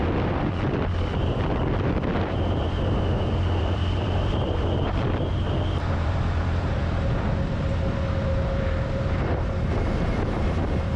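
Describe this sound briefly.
Motorcycle engine running on the road with wind noise on the microphone, its note shifting a few times.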